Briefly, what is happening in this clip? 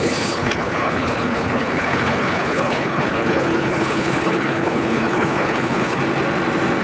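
Tractor diesel engine running steadily under load, powering a tractor-mounted backhoe as it digs and dumps soil.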